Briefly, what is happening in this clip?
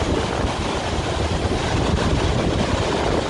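Lower Spokane Falls roaring: steady, loud rushing of whitewater.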